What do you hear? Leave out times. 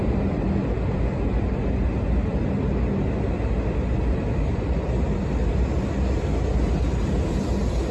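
E5 series Hayabusa shinkansen moving along the platform, a steady rumble of the train running past.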